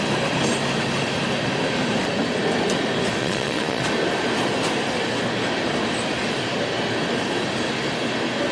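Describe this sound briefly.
A BNSF freight train's cars rolling steadily past, wheels running on the rails.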